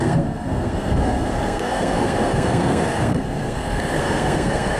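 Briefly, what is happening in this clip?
Heavy thunderstorm rain pouring down in strong, gusty wind: a loud, steady roar with the wind buffeting the microphone.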